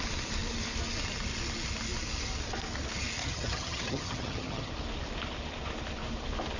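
Steady rumble of wind and road noise while travelling along a road, with a few faint clicks about two and a half and three and a half seconds in.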